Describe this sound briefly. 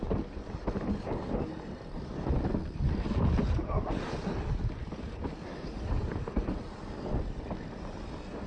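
On-board ride noise from an enduro race run over rough ground, with wind on the microphone.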